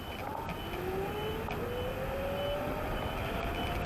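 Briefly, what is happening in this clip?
Electric kick scooter on the move.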